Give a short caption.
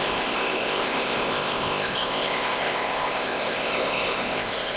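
Electric blower running steadily with a thin motor whine, its air blast aimed at a pleated HVAC air filter to blow the dust out.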